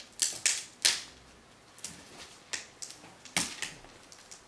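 Plastic wrapping on a toy surprise egg crackling and crinkling in uneven sharp clicks as fingers pick at it and try to tear it open; the wrap is not giving way.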